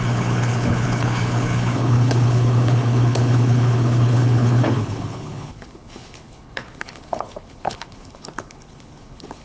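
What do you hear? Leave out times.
Gelato batch freezer running with a steady low hum as it churns and pushes gelato out of its discharge chute.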